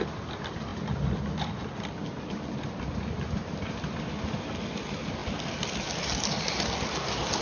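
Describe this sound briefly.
G scale model train running on its track: a steady run of small wheel clicks over the rail joints with the drive motor's hum.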